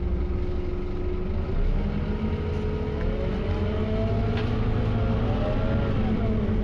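Scania K230UB bus on the move, heard from on board: its DC9 diesel engine and ZF six-speed automatic gearbox running under way. The engine note holds steady, climbs about one and a half seconds in, then rises and falls a few times.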